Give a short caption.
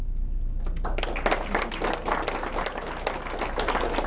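Audience of parents and guests applauding.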